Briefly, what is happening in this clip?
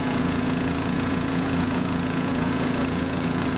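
An engine running steadily at a constant speed.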